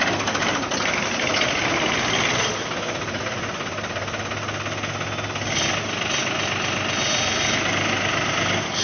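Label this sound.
tractor engine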